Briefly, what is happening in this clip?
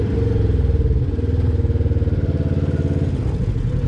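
Polaris RZR XP 1000 side-by-side's parallel-twin engine under throttle.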